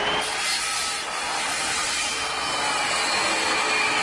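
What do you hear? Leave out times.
Shop vac running steadily.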